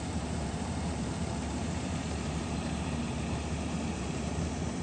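Tractor-mounted combine harvester (Dasmesh 912 on a John Deere tractor) running steadily with a heavy engine drone while unloading grain through its spout.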